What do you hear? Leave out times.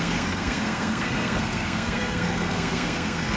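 Kubota compact tractor's diesel engine running steadily at low speed as the tractor drives slowly along a paved track.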